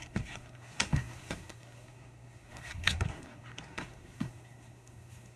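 Scattered light rustles and clicks of puppies and a kitten shifting about on newspaper bedding, with a faint steady low hum underneath.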